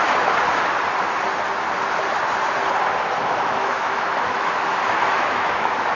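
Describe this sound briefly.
Steady rush of passing car traffic on a bridge roadway, mostly tyre noise.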